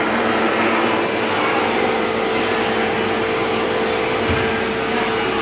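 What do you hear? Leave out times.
CNC lathe spindle running with a steady whine while a carbide turning insert cuts a metal hose barb connector, giving a continuous hissing, grinding cutting noise.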